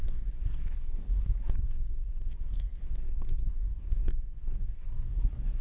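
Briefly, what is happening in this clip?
Steady low rumble of a car and its tyres on a wet road, heard from inside the cabin, with a few faint ticks of rain on the windscreen.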